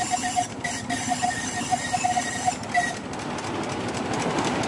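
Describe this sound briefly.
Miniature steam locomotive on 7¼-inch gauge track, heard from the driver's seat, running steadily with wheel-on-rail noise.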